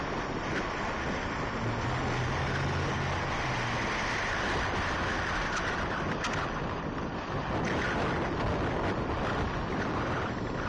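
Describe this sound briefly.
Strong wind buffeting the microphone: a loud, steady rushing that covers everything else.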